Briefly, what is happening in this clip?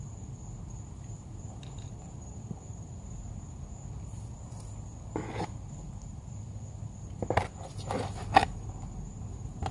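Handling noise of a removed mechanical fuel pump being turned over by hand on a hard surface.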